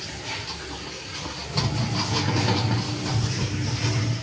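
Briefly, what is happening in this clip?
Handling noise from a metal satellite dish and its mounting bracket.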